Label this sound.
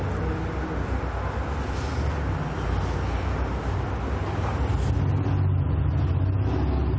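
rumble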